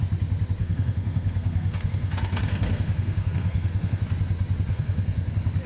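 An engine running steadily at idle, a low, evenly pulsing hum. A brief clatter about two and a half seconds in.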